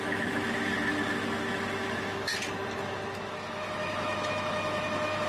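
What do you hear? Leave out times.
Metal lathe running with its chuck spinning, a steady mechanical whine with several tones.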